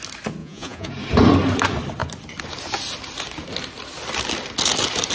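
Food packaging being handled on a table: bags crinkling and rustling, with a solid thud about one and a half seconds in and a bright burst of paper rustling near the end.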